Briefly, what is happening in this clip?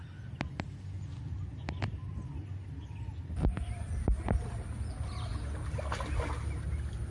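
Asian elephant wading in a muddy pond, the water sloshing and splashing around its legs.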